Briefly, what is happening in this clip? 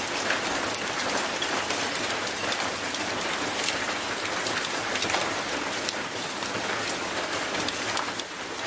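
Steady rain falling on paving, a dense patter of drops splashing on the hard wet ground.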